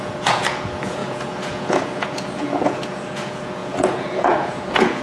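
A series of separate sharp clicks and knocks of the plastic housing of a Makita hammer drill being handled and put back together with its back cover, and the drill being set down on the workbench.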